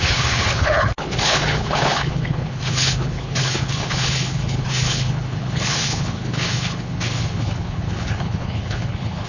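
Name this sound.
broom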